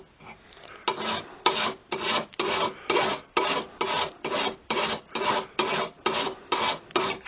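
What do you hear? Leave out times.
A fine flat hand file rasping back and forth across the steel tip of a flat-blade screwdriver clamped in a vise, knocking off the rounded, worn end to square the blade again.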